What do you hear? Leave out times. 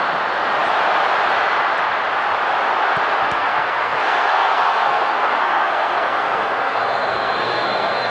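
Large football stadium crowd.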